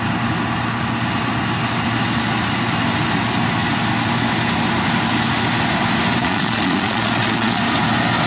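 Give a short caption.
John Deere 6620 combine harvesting corn, its engine and threshing machinery running with a steady hum and whine that grow louder as it comes closer.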